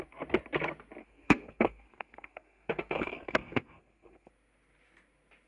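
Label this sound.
clicking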